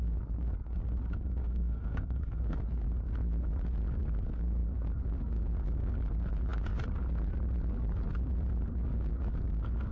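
Heavy wind buffeting on a camera microphone from riding a mountain bike fast down dirt singletrack, a constant loud rumble. Scattered clicks and rattles come from the bike over the rough trail.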